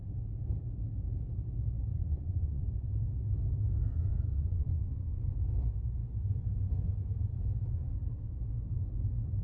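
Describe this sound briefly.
Steady low rumble of a car driving, engine and tyres on a snow-covered road, heard inside the cabin. A few brief sharper sounds come through on top now and then.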